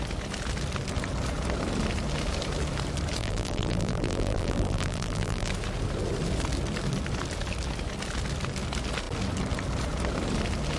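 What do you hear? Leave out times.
Wood fire burning fast, a dense crackle over a low rushing of flames.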